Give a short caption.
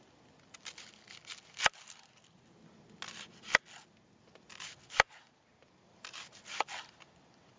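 Knife slicing red bell pepper and red onion over a wooden bowl.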